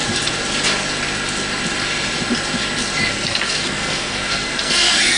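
Rustling and scuffing of a bundle of leafy herbs being swept over a person, with scattered small clicks and a louder swish about four and a half seconds in, over the steady hiss and hum of an old video recording.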